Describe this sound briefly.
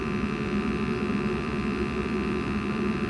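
A gas pack (package heating and cooling unit) running steadily in heating, a constant hum with a held tone.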